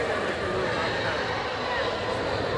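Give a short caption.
Indoor swimming pool hubbub: many voices overlapping and echoing around a large hall, with water splashing.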